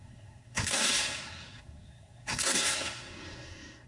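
FX Impact M4 .22 PCP air rifle firing two shots about two seconds apart, each a sharp report that fades over about a second.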